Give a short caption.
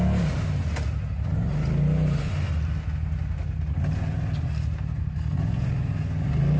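Side-by-side UTV engine revving up and dropping back in repeated throttle blips as it crawls up a rock ledge.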